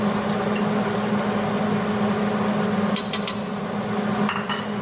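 Kitchen range hood fan running with a steady hum. A spoon clicks against a bowl three times about three seconds in and twice more near the end.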